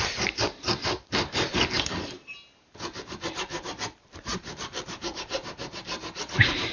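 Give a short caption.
Japanese-style flush-cut saw, cutting on the pull stroke, trimming protruding wooden mitre reinforcements flush with the board's face: rapid short saw strokes through wood, broken by a few brief pauses.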